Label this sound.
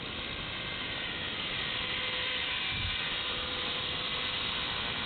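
RC helicopter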